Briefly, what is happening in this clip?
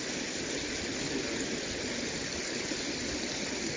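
Swollen, fast-flowing creek rushing steadily.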